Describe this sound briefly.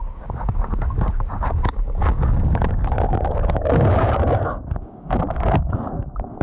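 Water gurgling and sloshing around a camera in the surf, with a steady muffled rumble and many small crackles and knocks.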